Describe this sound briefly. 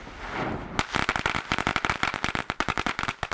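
Small crackling ground firework: the lit fuse fizzes.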